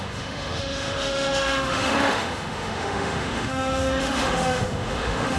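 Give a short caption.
Electric HD-750 model helicopter in 3D aerobatic flight: a steady motor and rotor whine that shifts a little in pitch.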